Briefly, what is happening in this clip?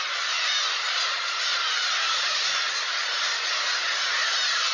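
A black-tailed gull colony calling, many birds' cat-like mewing calls overlapping into a steady, unbroken din.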